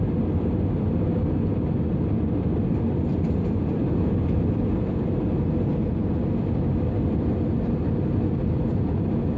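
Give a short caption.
Steady cabin noise inside an Airbus A320 airliner during its descent: engine and airflow noise heard through the fuselage as an even, deep rumble.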